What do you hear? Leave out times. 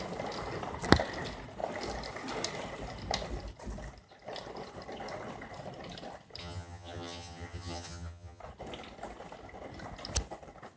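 Steady rain falling, with scattered drops dripping and pattering.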